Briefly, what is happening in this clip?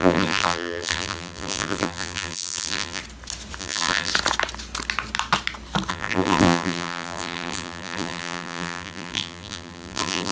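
Kinder Joy egg packaging being peeled and torn open by hand: the plastic-and-foil wrappers crinkle and tear, and the plastic egg shells give irregular clicks and snaps.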